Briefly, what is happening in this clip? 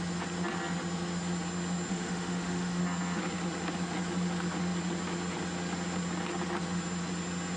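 Sterwins 2500 W electric garden shredder running steadily with a high whine while branches are fed into its hopper.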